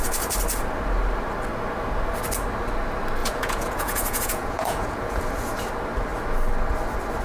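Scattered small clicks and scrapes of a metal reballing stencil and tweezers being handled on the bench, with one sharper tick about five seconds in, over a faint steady background hum.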